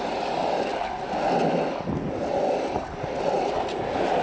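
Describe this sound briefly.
Skateboard wheels rolling over the asphalt of a pump track.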